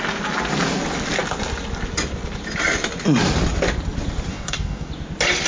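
Motorcycle being walked along a gravel path: its tyres crunch and rattle over the loose stones, with a short falling squeal about three seconds in and a louder rush of noise just before the end.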